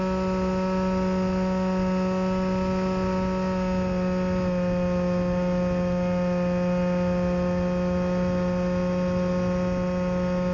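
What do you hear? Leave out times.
Bixler RC plane's brushless electric motor and pusher propeller humming steadily, as picked up by its onboard camera.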